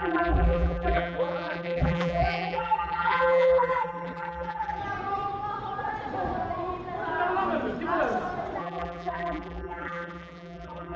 Fourni, Griechenland - Schulhof
Kinder spielen Fussball. Die Insel ist Autofrei.
Mai 2003
Fourni, Greece, 9 May 2003